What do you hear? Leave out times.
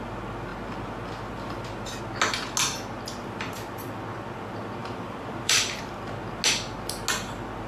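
Metal spoon and fork clinking and scraping against a plate while cutting food: a dozen or so separate sharp clinks.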